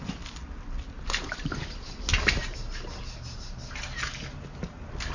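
Footsteps wading through shallow creek water, with irregular splashes and sloshes every half second or so.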